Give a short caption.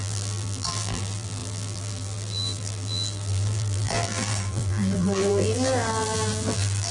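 Garlic fried rice sizzling in a nonstick frying pan while a slotted turner stirs it, with irregular clicks and scrapes of the turner against the pan over a steady frying hiss. A low steady hum runs underneath.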